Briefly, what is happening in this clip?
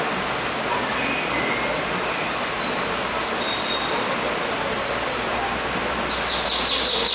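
Steady, even rushing noise of the greenhouse ambience.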